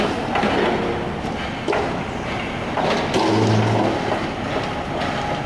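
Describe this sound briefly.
Passenger train running, heard from inside the carriage: a steady rolling noise with irregular knocks from the wheels on the rails.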